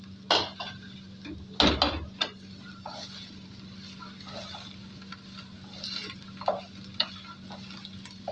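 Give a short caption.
Wooden spatula stirring radish bhujia in a non-stick pot on a gas stove, with scattered scrapes and knocks against the pot over a steady low hum.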